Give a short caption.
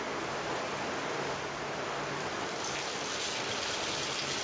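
Motobecane moped being pedal-started on its stand.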